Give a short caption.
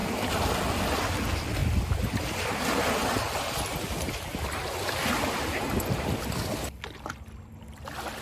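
Small waves breaking and washing over a rocky shore.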